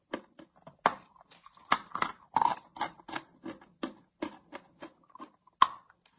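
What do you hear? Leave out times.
Close-up mouth sounds of a person chewing hard, crunchy white chalk.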